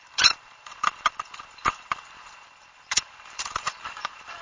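Scattered light metallic clicks and clinks as a fat bike's front wheel, fitted with a disc rotor, is set into the suspension fork. The two loudest knocks come about half a second in and about three seconds in.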